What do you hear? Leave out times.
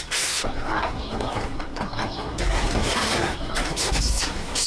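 A foam insulation board being handled.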